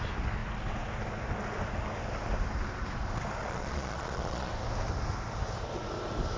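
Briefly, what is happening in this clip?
Wind buffeting the microphone in a steady, fluttering rumble, over the wash of open water around a small boat.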